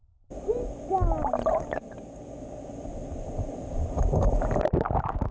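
Muffled underwater sound in a swimming pool: gurgling, bubbling water with short gliding bubble tones, and a cluster of knocks and swishes about four and a half seconds in as a hand reaches in through the water.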